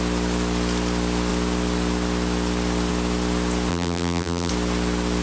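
Steady electrical mains hum with a hiss over it, and a few faint clicks about halfway through.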